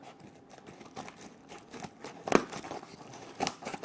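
Scissors snipping through a postal mailer bag, with the bag crinkling as it is handled: a string of short sharp snips and rustles, the loudest about two and a half seconds in.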